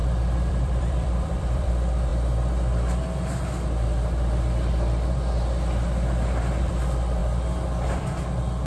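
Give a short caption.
Diesel engine of a John Deere tracked excavator running steadily at work, with intermittent cracks and crunches of timber and siding breaking as the machine tears into a wooden house.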